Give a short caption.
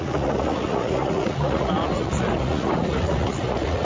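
Wind buffeting the microphone on a moving tour boat, a loud and steady rumble, with the boat's engine humming low underneath.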